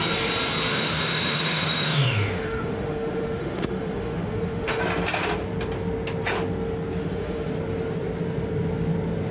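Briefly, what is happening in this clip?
Hand dryer of an M7 railcar restroom sink unit.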